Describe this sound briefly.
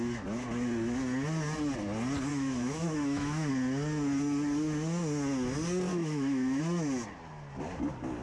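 Two-stroke enduro motorcycle engine, heard from on board the bike, revving up and down again and again as the throttle is worked over rough trail.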